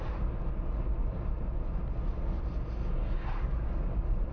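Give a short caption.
Steady low rumble of a car driving at road speed, heard from inside the cabin: engine and tyre noise on the road.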